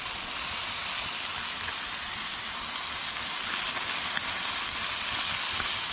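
Blackened crappie fillets frying in butter in a cast iron skillet: a steady sizzle with a few small pops.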